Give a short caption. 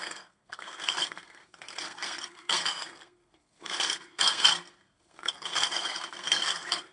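Empty glass bottles clinking and rattling against each other, heard at a distance, in irregular bursts of ringing clinks with short pauses between them.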